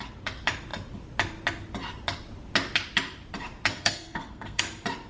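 A spoon clinking and scraping against a frying pan as onions are stirred, in irregular clicks about three or four a second.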